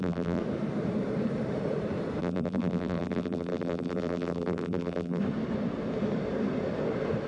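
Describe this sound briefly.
Heritage passenger carriages rolling past at close range: a steady, continuous rumble of wheels running on the rails.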